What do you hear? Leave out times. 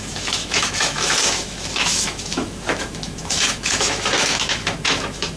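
Paper rustling as an envelope is opened and a letter pulled out and unfolded: a run of short, crisp rustles in two spells.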